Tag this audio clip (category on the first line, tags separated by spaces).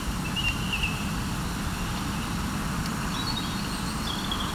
Soundscapes > Nature
soundscape raspberry-pi natural-soundscape phenological-recording alice-holt-forest nature field-recording meadow